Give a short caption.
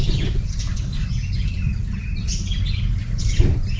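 Birds chirping in many short, high calls, with a few sharp clicks standing out over a steady low rumble.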